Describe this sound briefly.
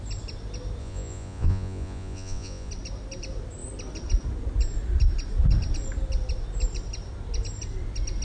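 Birds chirping.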